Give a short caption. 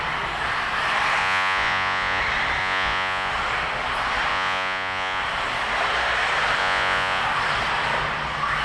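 Several 1/8-scale RC buggies racing at once, a steady, loud din of their motors.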